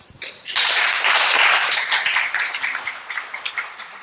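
Audience applauding, swelling in the first second and tapering off toward the end.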